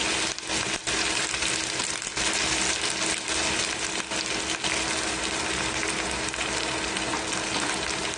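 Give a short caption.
Chicken pieces frying in oil in a stainless steel pan, sizzling with a steady, dense crackle of small spattering pops.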